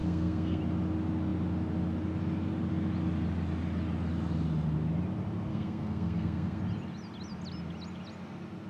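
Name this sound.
skid steer engine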